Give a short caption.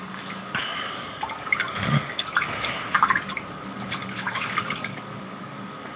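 Paintbrush being rinsed in a water pot.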